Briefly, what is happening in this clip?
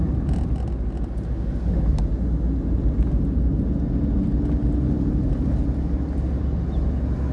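Car driving, heard from inside the cabin: a steady low rumble of engine and tyres on the road, with a faint engine hum that comes and goes.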